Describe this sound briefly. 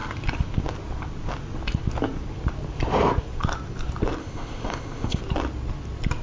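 Close-miked chewing and biting: many short, sharp, crunchy clicks and wet mouth sounds.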